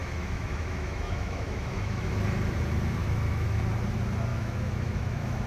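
Low, steady rumble of road traffic on the flyover overhead, swelling for a few seconds in the middle as a vehicle passes.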